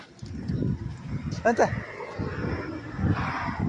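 Dog giving a short whine with a sharply bending pitch about one and a half seconds in, over a low rumble that begins just after the start.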